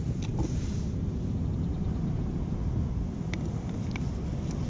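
Steady wind rumbling on the microphone over the sound of surf on a rocky shore, with a few faint small clicks.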